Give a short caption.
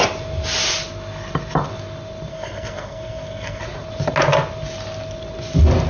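Hands folding and pressing thin oiled mhadjeb dough on a wooden table.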